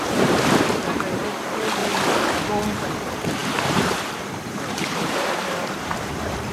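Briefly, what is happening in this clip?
Small waves washing up the shoreline in repeated surges that swell and fade, mixed with wind buffeting the microphone.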